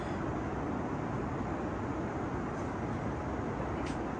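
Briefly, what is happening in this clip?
Steady cabin noise of an Airbus A340 airliner in flight.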